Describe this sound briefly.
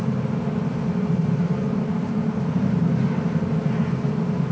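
A steady low rumbling drone, with a faint steady hum above it.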